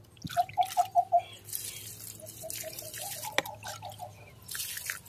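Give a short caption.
Diluted coffee-powder fertilizer liquid poured from a small bowl onto a potted plant's soil, splashing and trickling in two pours.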